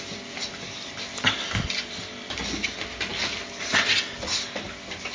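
Puppies chewing and tugging at a piece of raw meat on straw bedding: irregular chewing clicks and scuffling, with a few louder knocks about one and a half and four seconds in.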